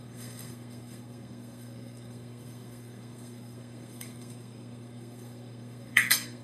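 A metal spoon clinks twice in quick succession against a ceramic bowl near the end, over a steady low hum.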